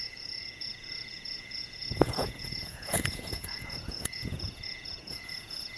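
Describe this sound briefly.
A night chorus of forest insects chirring steadily in several pitches, one of them pulsing rapidly and evenly.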